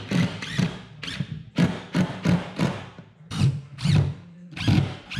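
Cordless impact driver driving screws through hockey-stick shafts into a plywood table top, in a string of short trigger bursts. Near the end comes one longer run with a rising whine.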